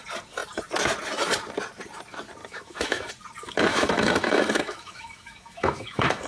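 Small plastic toys clicking and clattering against a plastic tray as they are handled, with a louder burst of close handling noise about three and a half seconds in.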